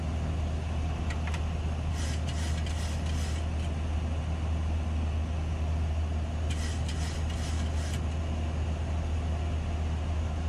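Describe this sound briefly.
Steady low drone of airflow and engine noise on the flight deck of a Boeing 737-800 in flight.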